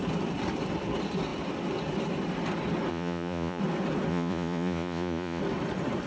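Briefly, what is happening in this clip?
7¼-inch gauge miniature railway locomotive running along the track, a steady running noise with scattered clicks of the wheels over rail joints.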